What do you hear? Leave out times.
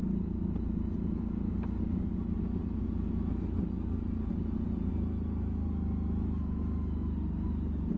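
A 1000 cc V-twin ATV engine runs at low, shifting revs down a rough forest track. Its note steps up and down several times, with some clatter from the machine jolting over the uneven ground.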